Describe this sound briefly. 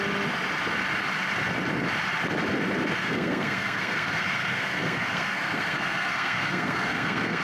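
Farm tractor running in the field with wind buffeting the microphone, the noise swelling and easing in gusts.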